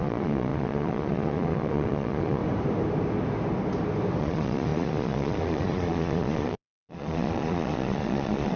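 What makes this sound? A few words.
spray gun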